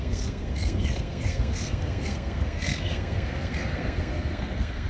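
Birds chirping over and over: short, high, falling chirps about two or three a second, thinning out near the end. Under them runs a steady low rumble.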